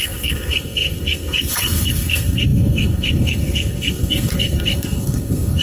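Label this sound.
bird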